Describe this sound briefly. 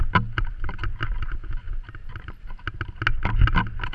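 Mountain bike riding fast over rough, rooty dirt singletrack, heard from an on-board camera: a constant, irregular clatter and rattle of the bike and camera mount over bumps, over a steady low rumble of wind and tyres.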